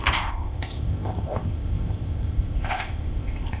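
Close-miked swallowing as a man drinks soda from a plastic cup: three separate gulps, one just after the start, one about one and a half seconds in, one near the end.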